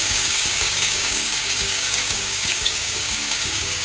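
Ginger-garlic paste sizzling steadily in hot oil in a kadai, with small crackles throughout and a spoon stirring it.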